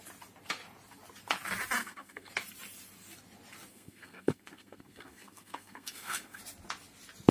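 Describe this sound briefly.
Paper rustling and crinkling as a glossy magazine page and a sheet of junk mail are folded in half and creased by hand.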